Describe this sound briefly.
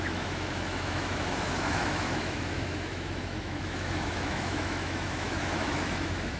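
Small waves breaking and washing up a sandy beach.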